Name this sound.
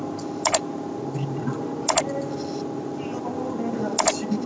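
computer mouse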